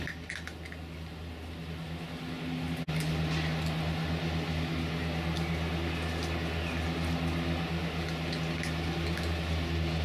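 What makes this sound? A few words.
motor hum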